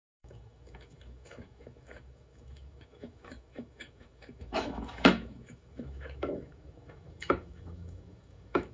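Close-up eating sounds: chewing a crispy breaded pork cutlet, with many small clicks and a louder crunch about four and a half seconds in. A few sharp taps of utensils against the dishes follow near the end.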